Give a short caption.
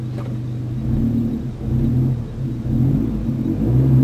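2005 GMC Canyon's 2.8-litre inline-four through a Flowmaster 40 series muffler on the stock piping, heard from inside the cab.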